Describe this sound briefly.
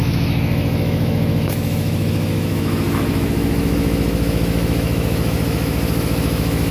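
A canal boat's inboard engine running steadily at low cruising speed, a loud, even, low throb.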